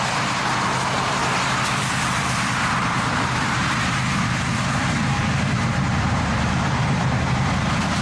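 Road traffic passing on a highway, with the rush of tyres on pavement. Underneath is the steady low rumble of an approaching Union Pacific diesel locomotive, which grows louder as it nears.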